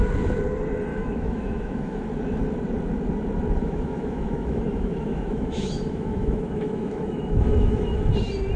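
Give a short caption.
Backfire Zealot electric skateboard riding on pavement: the motors whine over a steady wheel rumble.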